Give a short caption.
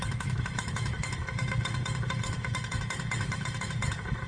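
Paramotor engine idling with a steady low rumble, with rapid, irregular clicking and clatter over it.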